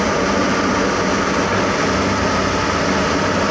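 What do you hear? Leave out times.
Komatsu PC200 hydraulic excavator's diesel engine running steadily under digging work.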